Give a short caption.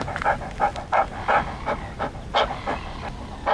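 Dog panting: quick, even, rhythmic breaths.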